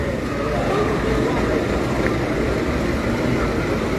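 Steady low rumble of street noise, with faint background voices of people talking.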